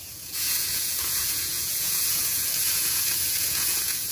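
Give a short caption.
Satế-basted fish sizzling on a wire grill over a charcoal stove, with scattered sharp crackles and pops.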